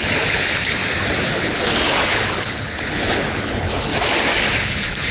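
Small waves washing up on a sandy beach, swelling and fading every two to three seconds, with wind buffeting the microphone. A single faint click a little before the middle.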